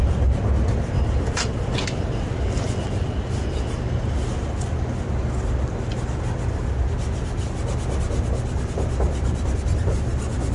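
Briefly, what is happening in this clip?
Fingers and palms rubbing and pressing over a vinyl decal on a van's side panel, scuffing across the film to squeeze out trapped air bubbles.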